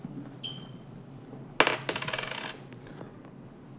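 A sharp knock followed by a quick rattling clatter lasting about half a second, like a small hard object dropped and bouncing on a desk. A short, faint high tone sounds about a second earlier.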